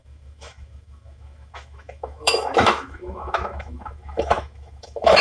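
Kitchen clatter: dishes and utensils handled in a run of separate knocks and clinks, the loudest about five seconds in, over a steady low hum.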